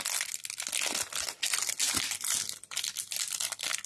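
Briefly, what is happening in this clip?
Wax-paper wrapper of a baseball card pack crinkling and tearing as it is ripped open: a dense, irregular crackle of paper.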